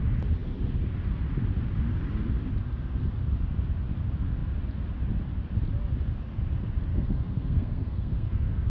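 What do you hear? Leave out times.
Wind buffeting the camera microphone in uneven gusts, over a steady wash of shallow sea water.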